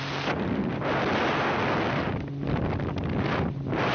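Wind buffeting the microphone in gusts on a moving motorboat, over the steady low hum of its engine and water rushing past the hull.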